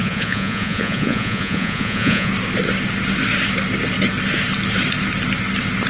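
Lioness licking and grooming her fur: irregular short wet clicks and rasps over a steady hiss and a low hum.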